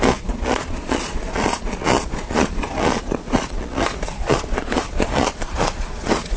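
Close-miked chewing of crushed red shaved ice: a quick, irregular run of crisp crunches, several a second.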